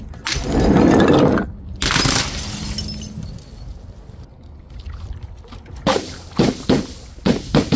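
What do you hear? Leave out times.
Glass bottles and jars smashing one after another: a series of loud shattering crashes.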